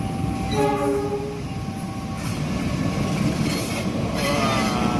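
Diesel locomotive horn sounds once near the start, about a second long. Then a passenger train approaches the level crossing, and its engine and rail rumble grow steadily louder as it nears.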